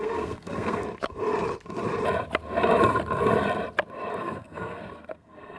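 A hand-held rubbing stone grinding wheat grain against a flat quern stone: rough stone-on-stone rasping in repeated to-and-fro strokes, with a few sharp cracks of grain. It eases off near the end.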